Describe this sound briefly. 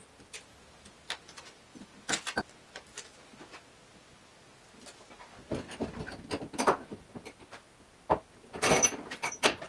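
Workshop handling noise from a homemade Moxon vise built on half-inch pipe clamps.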